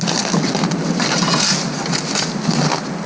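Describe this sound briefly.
Spade digging into soil through dry bamboo leaf litter.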